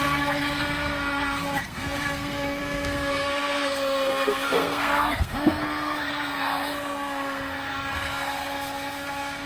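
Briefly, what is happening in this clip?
Feilun FT012 RC racing boat's brushless motor whining at speed.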